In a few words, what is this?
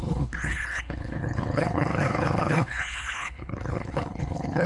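dog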